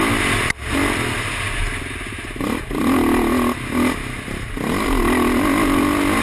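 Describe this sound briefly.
Dirt bike engine running at low, steady revs.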